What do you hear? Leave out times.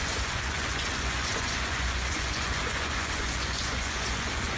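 Heavy rain falling steadily, with scattered sharp taps of drops striking close by.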